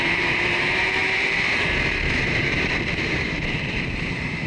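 Kawasaki ZX-10R's inline-four engine running hard down a track straight, its pitch climbing slowly for about the first second and a half, under loud wind rush on the microphone.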